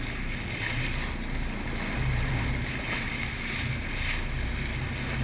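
57-foot Bertram sportfishing boat running, its engines a steady low hum under water rushing and splashing along the hull.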